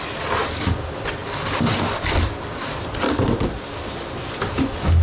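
Unboxing handling noise from the cardboard-boxed indoor unit of a mini-split: a run of irregular knocks and clatters with some rustling, and a heavier low thump near the end.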